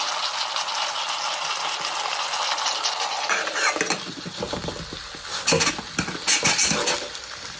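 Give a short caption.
Metal camping cook pot and lid handled on a stovetop. A steady hiss comes first.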